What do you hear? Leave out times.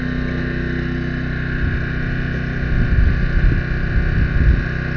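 Small gasoline engine of a hydraulic rescue-tool power unit running steadily at a constant speed.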